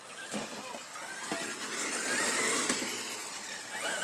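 Traxxas X-Maxx RC monster truck's brushless electric motor whining under throttle on a 6S battery, the whine wavering and gliding in pitch and growing louder over the first three seconds, with drivetrain hiss and a few sharp knocks. A loud sharp knock comes at the very end.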